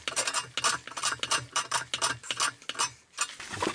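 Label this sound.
pipe fittings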